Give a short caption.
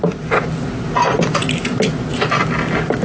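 Small metal clicks and clinks of a dimple lock cylinder's brass plug, pins and tweezers being handled over a plastic pin tray.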